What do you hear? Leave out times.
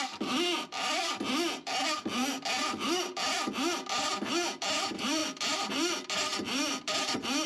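Electric drum drain-cleaning machine running, its spinning cable rattling and scraping inside a blocked sink drain pipe in rapid uneven pulses.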